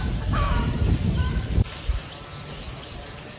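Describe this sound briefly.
Munias calling with many short, thin high chirps in quick succession among the rice.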